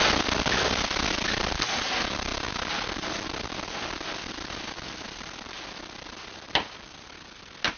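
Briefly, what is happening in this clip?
Parts of a flat-screen TV being handled and set down during a teardown, with scattered knocks and clicks.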